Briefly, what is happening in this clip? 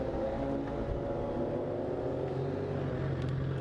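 Suzuki Hayabusa inline-four engine heard from the rider's seat while riding: the engine note climbs with throttle and drops back at each gear change, several times over, under a steady rush of wind and road noise.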